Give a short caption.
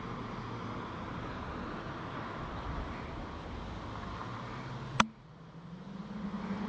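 Steady background noise of distant road traffic with a low hum.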